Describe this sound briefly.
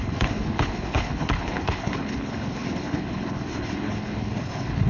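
Hammer blows on asphalt roof shingles.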